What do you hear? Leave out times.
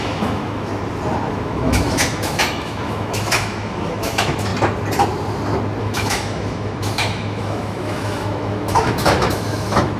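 Automated MCCB test station and conveyor line running.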